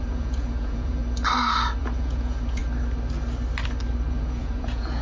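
Small clicks and taps of eating by hand: a fork and fingers handling fried chicken and spaghetti in a cardboard takeout box, with a short rustle about one and a half seconds in. A steady low electrical hum runs underneath.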